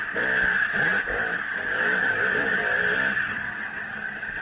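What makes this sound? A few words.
dirt bike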